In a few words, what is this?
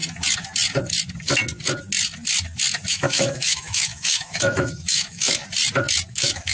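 ratchet wrench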